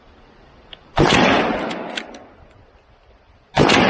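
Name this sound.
rifle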